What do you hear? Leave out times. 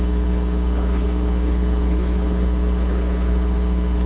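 Steady low electrical mains hum on the audio feed, with a stack of constant higher tones above it and no change throughout.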